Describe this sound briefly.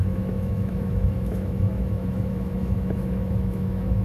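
Cabin noise of a regional jet airliner taxiing after landing: its engines running at low power give a steady hum with a few held tones over a low rumble.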